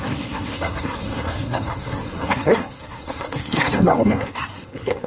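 Two dogs rough-housing in play, giving a few short barks and yelps, the loudest about two and a half and three and a half seconds in.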